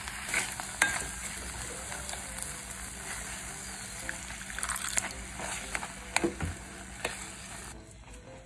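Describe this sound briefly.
Rice and egg porridge sizzling in a pot on a portable gas burner while a silicone spatula stirs it, scraping and knocking against the pot with sharp clicks.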